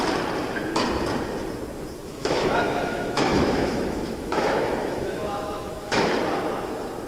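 Tennis ball struck by rackets and bouncing, seven sharp pops about a second or more apart, each with a long echo from an indoor tennis hall.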